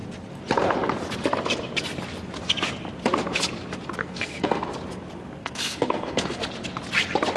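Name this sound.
tennis rally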